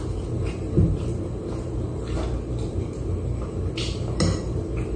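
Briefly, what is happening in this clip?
Eating at a table.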